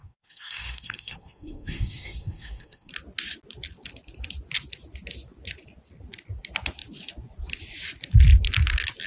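Thin cord being wrapped and pulled around rough pine bark: soft rustling and scraping with scattered small clicks, a sharper click about six and a half seconds in, and a soft thump near the end.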